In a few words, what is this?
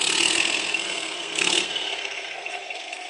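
hay squeeze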